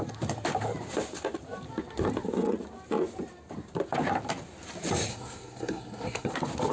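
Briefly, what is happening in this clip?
Cut-off top of a clear plastic bottle handled with gloved hands and pressed onto a round metal tray: irregular crinkles of the plastic, with clicks and taps of plastic against metal.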